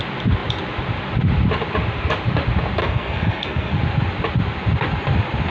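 Hard plastic toy parts being handled and fitted together: irregular clicks and light knocks as a black piece is set into the Transformers Kingdom Commander Class Rodimus Prime trailer.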